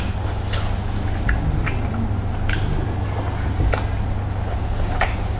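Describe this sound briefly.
A man chewing a mouthful of rice and curry, close to the microphone, with many irregular wet clicks from his mouth.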